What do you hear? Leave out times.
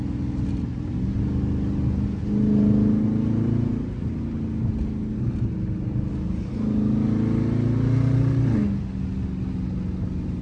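Dodge Charger R/T's 5.7-litre HEMI V8 heard from inside the cabin while driving, running steadily at cruise.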